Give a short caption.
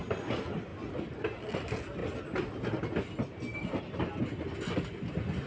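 Passenger train coaches rolling past close by, a continuous rumble with a stream of clattering knocks from the wheels on the rails.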